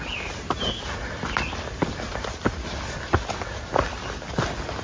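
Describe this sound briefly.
A hiker's footsteps on a rocky dirt trail.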